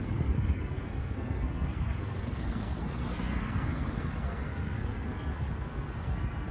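Steady road traffic noise from cars on a busy city street, with a continuous low rumble.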